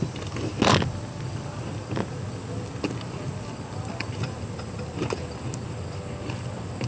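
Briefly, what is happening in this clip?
Hands kneading and squishing slime mixed with shaving cream in a plastic bowl: soft squelches and small crackles.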